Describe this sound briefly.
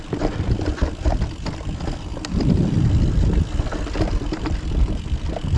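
Mountain bike rolling down a rough dirt trail, its tyres and frame rattling and clattering over rocks and roots, with wind rushing over the microphone.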